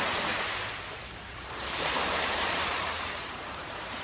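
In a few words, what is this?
ocean waves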